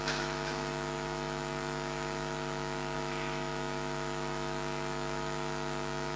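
Steady electrical mains hum with a stack of even buzzing overtones, and one faint click about a third of a second in.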